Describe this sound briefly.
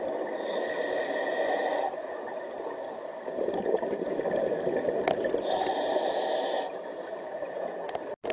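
Scuba diver breathing through a regulator underwater.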